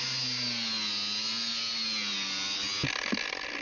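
Handheld DeWalt power cutting tool running at high speed as it cuts into a sewer pipe, a steady high whine whose pitch sags slightly under load. It stops about three seconds in, followed by a few knocks.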